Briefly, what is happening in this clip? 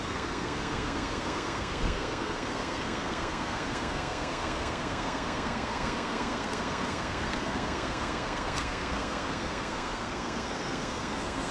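Steady rush of fast-flowing water from a jungle river or waterfall, an even, unbroken hiss.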